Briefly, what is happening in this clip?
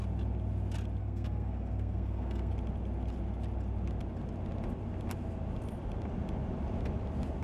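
Car engine and road noise heard from inside the cabin as the car pulls away and drives along a street.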